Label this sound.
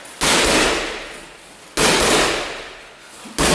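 crash hit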